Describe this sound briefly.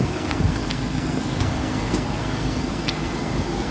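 A 2019 Honda Pilot's 3.5-litre V6 idling steadily, a low even hum.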